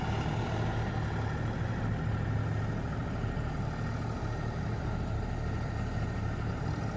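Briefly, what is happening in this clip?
John Deere 5075E tractor's diesel engine running steadily with a low, even hum while its front loader sets a round hay bale onto a flatbed trailer.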